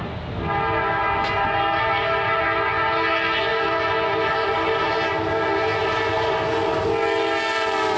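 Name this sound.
freight train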